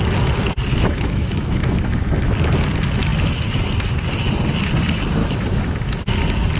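Bicycle tyres rolling over a crushed-limestone trail, with wind buffeting the microphone. The steady noise breaks off for an instant twice, about half a second in and near the end.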